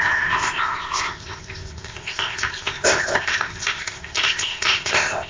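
A large knife cutting and chopping through a rohu fish head on a wooden chopping block: a quick run of sharp knocks and cracks of blade on bone and wood from about halfway through. A steady pitched tone is heard in the first second or so.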